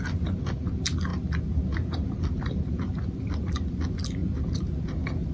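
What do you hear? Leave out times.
Close-miked chewing of a pickled pepperoncini pepper, seeds and all: faint.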